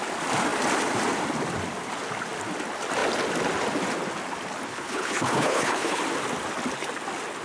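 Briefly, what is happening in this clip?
Lake surf.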